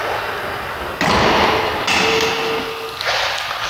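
A power liftgate closing on a 2018 Jaguar F-Pace: one thud as it shuts and latches about a second in, followed by faint clicks and a brief steady whine.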